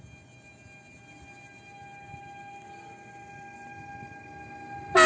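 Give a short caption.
PKP Intercity Stadler FLIRT electric multiple unit pulling away.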